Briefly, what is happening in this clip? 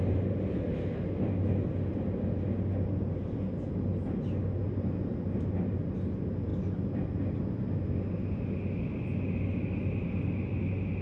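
Running noise heard inside a Tokyu 3020 series commuter train car: a steady rumble of the wheels on the rails with a low hum.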